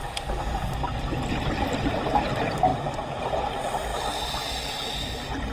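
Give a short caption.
Scuba diver breathing through a regulator underwater.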